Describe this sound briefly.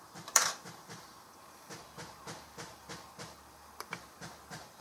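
Small plastic oil bottle and cap being handled and opened.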